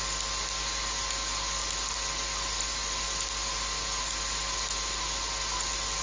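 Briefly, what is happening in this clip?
Steady hiss of an outdoor live-cam microphone.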